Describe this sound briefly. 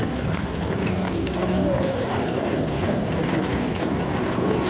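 Footfalls of a pack of runners in running shoes on asphalt, a steady patter of many overlapping steps, with faint voices in the background.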